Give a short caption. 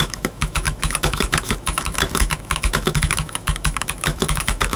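Fast typing on a stock Akko 5075S mechanical keyboard with Akko White Wine switches and Akko black ASA keycaps: a dense, continuous run of keystrokes.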